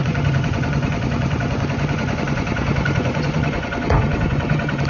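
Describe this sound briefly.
Small boat engine running steadily.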